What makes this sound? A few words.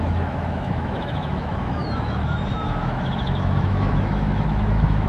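greenfinch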